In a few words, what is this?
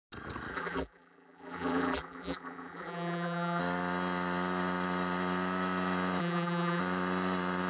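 winch engine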